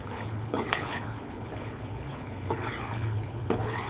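Chicken karahi sizzling and frying in oil in a pot while a metal slotted spoon stirs it, with a few sharp clinks of the spoon against the pot. This is the bhunai stage: the masala frying once the oil has separated.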